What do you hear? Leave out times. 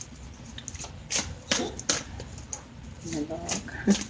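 A deck of tarot cards being shuffled by hand.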